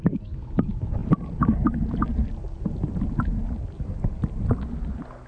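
Muffled underwater sound picked up by an action camera in its waterproof housing, held in the river: a low rumble with irregular clicks and knocks.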